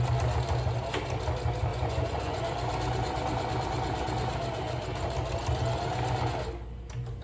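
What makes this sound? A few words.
sewing machine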